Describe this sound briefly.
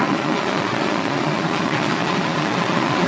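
Steady machine hiss of kitchen background noise.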